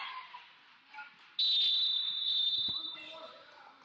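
Referee's whistle blown in one long, shrill blast, starting suddenly about one and a half seconds in and lasting about a second and a half. It sounds over crowd voices that fade in the gym's echo.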